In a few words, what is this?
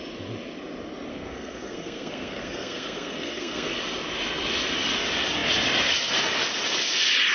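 model jet turbine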